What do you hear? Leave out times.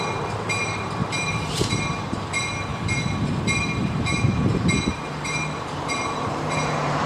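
Baldwin-Lima-Hamilton RS4TC diesel locomotive running as it pulls passenger cars slowly along the track.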